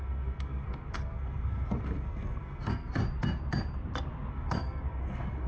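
Hammer tapping a shear pin into the propeller shaft of a Suzuki 2.5 HP outboard. A few light clicks come first, then about three seconds in six sharp metallic taps over about two seconds, a few with a short ring.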